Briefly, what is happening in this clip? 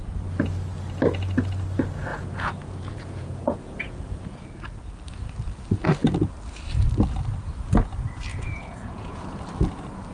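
Cleaver slicing through a cooked lamb fat tail roll.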